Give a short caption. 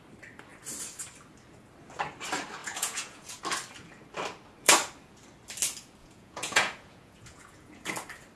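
Snow crab leg shells cracking and snapping as they are broken apart.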